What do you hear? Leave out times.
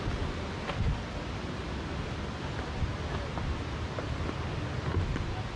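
Waterfall rushing: a loud, steady wash of falling water.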